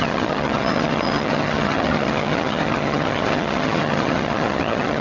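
Steady rushing of a waterfall, with a few faint bird chirps and whistles about a second into the sound and again near the end.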